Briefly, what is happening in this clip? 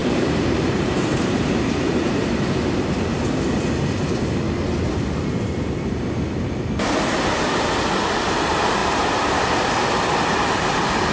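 Freight train of hopper wagons rolling past through a covered station, a steady loud rumble with wheel clatter.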